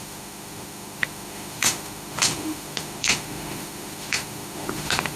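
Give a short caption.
Foil blind-bag packet of mystery mini figures crackling in the hand as it is handled and turned over.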